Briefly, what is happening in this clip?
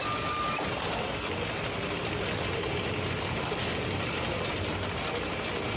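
Packaging-line machinery, a slatted chain conveyor carrying jars past a labelling machine, running with a steady hum.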